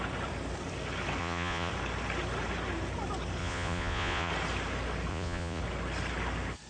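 Raw cut meat sizzling as it goes into hot olive oil and fried onions in a pressure cooker pot and is stirred in. The steady hiss swells twice and cuts off near the end.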